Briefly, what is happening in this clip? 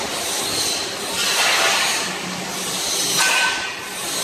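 CNC drilling machine running: a steady hum from its drill spindles and gantry drive.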